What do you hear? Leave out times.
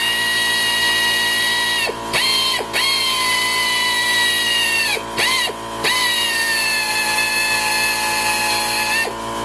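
Air drill with a small bit drilling out a cotter pin broken off inside a tie rod end's stud. A few short trigger blips come first.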